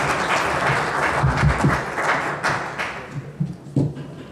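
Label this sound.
applause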